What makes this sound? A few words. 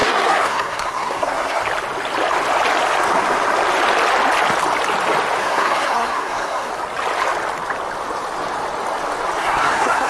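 running water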